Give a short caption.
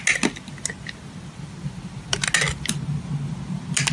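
Snap-off utility knife blade cutting into a bar of translucent soap: a series of sharp, crisp cracks as the blade scores and breaks through the soap.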